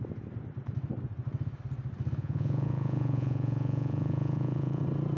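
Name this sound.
vehicle engine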